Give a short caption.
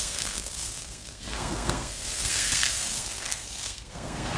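Hands scooping, squeezing and pressing handfuls of dry, crumbled soap, a crisp crunching rustle that swells and fades in repeated waves as the crumbs are gripped and let fall.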